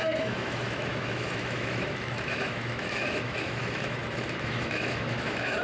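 Steady low engine-like hum over a background haze, like a motor vehicle running nearby, with a brief vocal sound at the very start.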